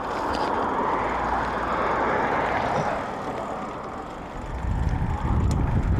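Mountain bike rolling across asphalt: a steady hiss of tyre and air noise. About two-thirds of the way in, heavy gusty wind buffeting on the microphone takes over.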